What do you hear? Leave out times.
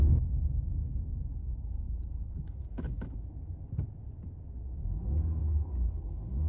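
Car engine heard from inside the cabin.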